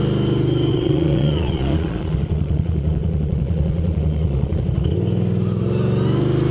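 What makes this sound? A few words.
ATV engine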